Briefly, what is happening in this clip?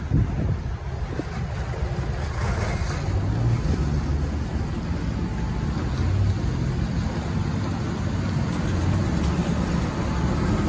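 City street background noise: a steady low rumble of road traffic.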